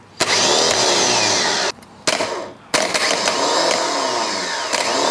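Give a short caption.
Car starter motor run on the bench from a jump-start pack.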